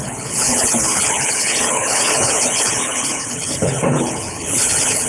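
Kitchen noise during a stovetop pan fire: a steady rushing hiss that swells and fades, with a sharp clatter of cookware about four seconds in.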